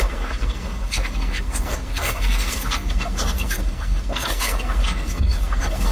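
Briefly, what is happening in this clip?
Close-up eating sounds: wet chewing, sucking and lip smacking on soft, fatty glazed pork belly, with many small irregular mouth clicks.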